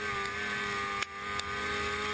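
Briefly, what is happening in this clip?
1974 Rupp Nitro snowmobile's two-stroke engine running at high revs in a race, heard from on board the sled. Its pitch dips several times as the throttle is eased and climbs straight back as it reopens.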